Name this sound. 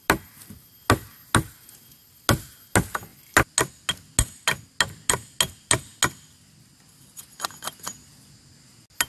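axe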